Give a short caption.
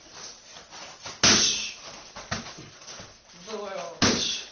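Boxing-gloved punches and kicks landing on leather focus mitts.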